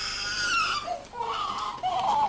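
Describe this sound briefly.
Newborn baby crying.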